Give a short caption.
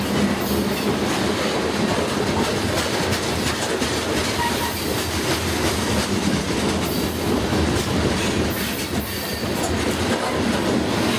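Covered hopper cars of a freight grain train rolling past close by: a steady rumble of steel wheels on the rails with continual clicking as the wheels pass over the track.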